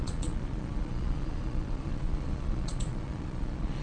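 Computer mouse button clicks: two quick pairs of clicks, one just after the start and one about three seconds in, over a faint low room hum.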